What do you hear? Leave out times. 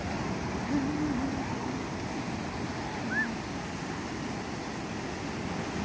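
Ocean surf breaking and washing up the beach, a steady rush of waves. A few brief far-off shouts rise above it now and then.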